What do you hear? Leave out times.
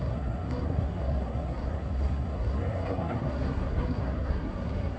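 Double-stack intermodal freight train's loaded well cars rolling past on the rails, a steady low rumble.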